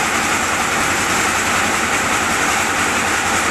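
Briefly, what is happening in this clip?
Vehicle-mounted rice mill running steadily under load: the drive engine's hum with a dense, even rushing noise of grain going through the mill.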